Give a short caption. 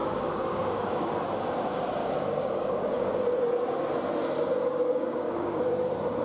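Class 91 electric locomotive and its passenger train moving slowly past at close range along the platform: a loud, steady rumble with a held mid-pitched tone running through it.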